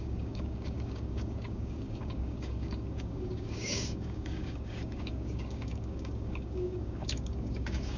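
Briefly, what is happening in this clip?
A person chewing a mouthful of hot dog, with small wet clicks and smacks of the mouth, over a steady low hum.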